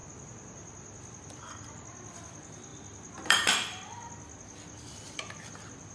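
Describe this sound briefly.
A serving spoon and steel cookware clanking as masala is ladled from a bowl onto rice in a large pot.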